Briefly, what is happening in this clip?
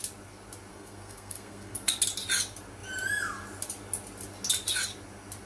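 Metal spoon clinking against a ceramic cup and a non-stick frying pan as oil is spooned into the pan: a few light clinks in small groups, over a steady low hum.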